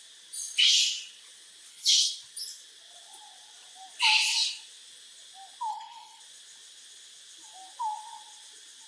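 Forest ambience: a steady high insect drone, with three loud harsh hissing bursts in the first half and four short tonal animal calls, each a brief note that falls slightly, later on.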